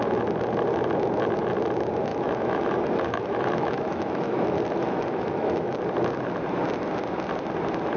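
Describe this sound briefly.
Steady tyre and wind noise heard inside a car cruising at highway speed.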